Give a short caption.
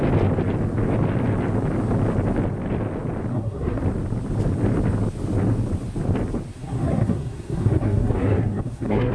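Wind buffeting the camera microphone, a steady rushing noise that swells and dips.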